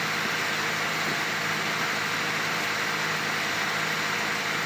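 Passenger launch boat under way at steady cruising speed: an even, low engine drone over the constant wash of water and wake along the hull.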